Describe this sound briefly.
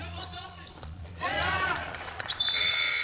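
Basketball being dribbled and bouncing on a hardwood gym floor during a game, with players' and spectators' voices echoing in a large gym.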